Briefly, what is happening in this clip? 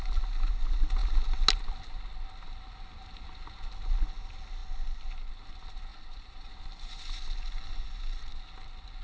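Mountain bike rolling fast down a dirt trail, with wind buffeting the microphone as a steady low rumble. Several sharp knocks come from the bike going over bumps.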